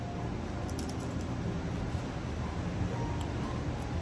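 Steady low hum of room air conditioning, with a few faint crunches about a second in as a pumpkin-seed cracker is bitten and chewed.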